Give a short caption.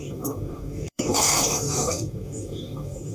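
A steel ladle clinking and scraping against a steel kadhai as dry grated coconut is stirred. There are a few separate clinks.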